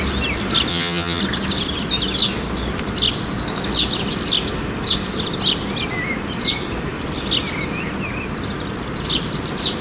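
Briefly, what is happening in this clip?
Small birds chirping.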